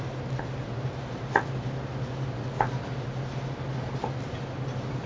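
Chef's knife cutting parsnip on a plastic cutting board: a few sharp knocks of the blade meeting the board, roughly one a second, the loudest about one and a half seconds in, over a steady low hum.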